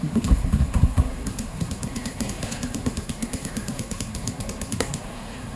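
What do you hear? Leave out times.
Quick runs of computer mouse and keyboard clicks over a steady low hum.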